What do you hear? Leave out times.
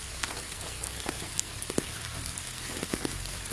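Steady rain, with many separate drops heard as small sharp ticks and a few louder single hits.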